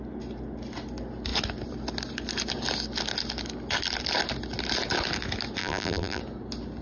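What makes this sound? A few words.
pack wrapper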